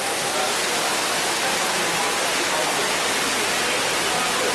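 Steady rush of running water in a fish-farming tank, with faint chatter underneath.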